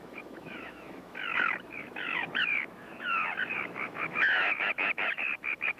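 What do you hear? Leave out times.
A flock of water birds calling.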